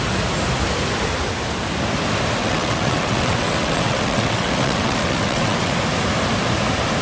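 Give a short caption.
Steady rush of a mountain stream pouring over rock ledges in small cascades, with two brief dips in level.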